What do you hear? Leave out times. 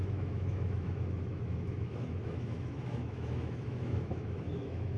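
Twelve-wheel truck's diesel engine running steadily on the road, a low drone with road noise.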